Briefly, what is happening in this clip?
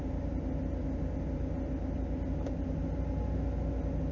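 Fire engine's engine running steadily as a low, unchanging drone, heard from inside its cab, while it supplies water to the hose line.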